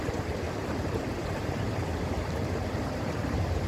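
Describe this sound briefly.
Water splashing and trickling steadily down a small ornamental rock waterfall.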